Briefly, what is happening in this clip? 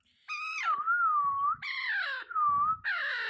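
A young Alexandrine parrot calling: short wavering whistles alternate with four louder calls that fall in pitch.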